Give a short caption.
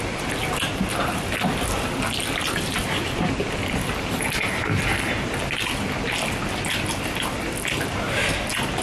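Wet eating sounds: fingers squishing and mixing rice with fish curry on steel plates, and chewing, heard as many quick irregular wet clicks.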